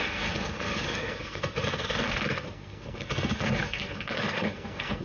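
A small blade cutting along packing tape on a cardboard box, scraping through tape and cardboard in two long strokes with a pause between, plus a few clicks.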